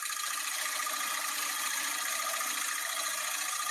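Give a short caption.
Parting tool cutting into a wooden blank spinning on a wood lathe: a steady scraping hiss of the edge taking shavings, a three-millimetre parting cut.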